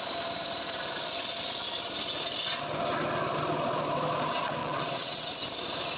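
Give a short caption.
Homemade table circular saw ripping rain-tree (trembesi) timber, the blade cutting lengthwise through the wood in a steady rasping run. The sound changes abruptly several times as different pieces are fed through.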